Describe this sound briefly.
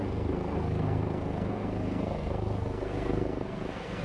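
Air ambulance helicopter flying low overhead, its engine and rotor sound loud and steady.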